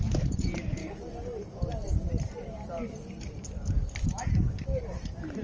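Indistinct voices talking in snatches, mixed with low irregular thumps, the loudest about four and a half seconds in, and a few faint clicks.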